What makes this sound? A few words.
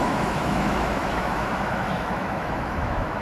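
train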